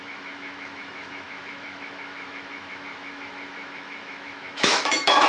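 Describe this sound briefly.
Nerf Recon blaster being primed and fired.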